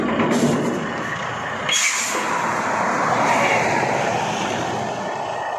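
Heavy trucks on the move during a tow, one pulling the other: steady engine and road noise, with a short sharp hiss about one and a half seconds in.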